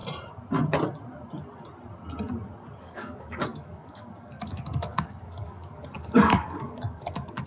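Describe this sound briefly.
Typing on a computer keyboard.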